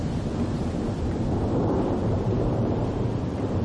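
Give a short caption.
Continuous rolling thunder.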